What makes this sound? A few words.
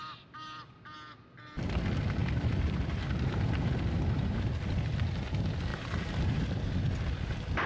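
geese, trike, traffic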